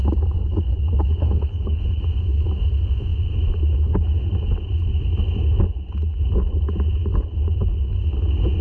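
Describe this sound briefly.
Strong wind buffeting the microphone while windsurfing at speed, with rushing water and spray and many short knocks as the board slaps across chop. A steady high whine runs through it.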